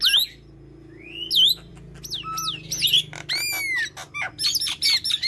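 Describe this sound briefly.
An Asian pied starling and a common myna calling: a fast string of whistled notes that slide up and down.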